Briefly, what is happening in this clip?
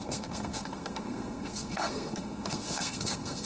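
Paintbrush scrubbing oil paint onto paper in rapid short strokes, a faint dry scratching.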